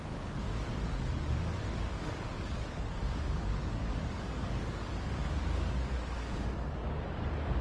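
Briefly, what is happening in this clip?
Floodwater rushing and splashing along the side of a Mitsubishi Triton ute as it wades through a flooded river crossing, with a steady low rumble underneath.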